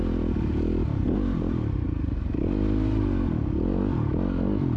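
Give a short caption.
Dirt bike engine running with changing throttle, its pitch rising and falling again and again, with scattered knocks and rattles.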